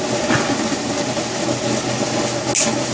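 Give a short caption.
Flush cutters snipping off the excess end of a ring's wire.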